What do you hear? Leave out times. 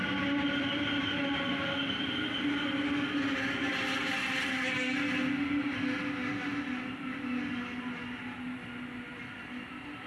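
Metronom double-deck coaches, hauled by an electric locomotive, rolling past along a station platform.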